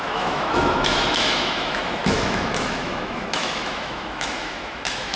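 Rink hockey play: sharp knocks of wooden sticks and the hard ball against each other and the boards, one every half-second to second, the loudest about two seconds in, over the steady rolling of quad skates on the hall floor.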